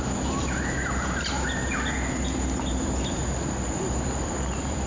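Steady high-pitched insect drone, with a bird giving a few short calls between about a half and two seconds in.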